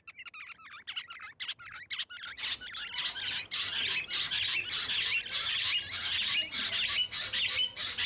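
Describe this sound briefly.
Rock bush quail calling in rapid, rattling trills.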